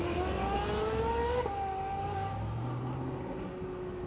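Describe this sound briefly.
Ferrari 458 Italia's 4.5-litre V8 through a Novitec Rosso aftermarket exhaust, very loud. It rumbles low.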